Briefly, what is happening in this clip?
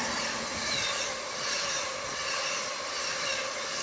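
Amtrak ACS-64 electric locomotive and Amfleet passenger coaches passing at speed.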